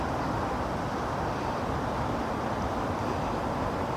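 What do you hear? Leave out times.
Steady outdoor background noise: an even wash of rumble and hiss that holds level throughout, with no distinct events.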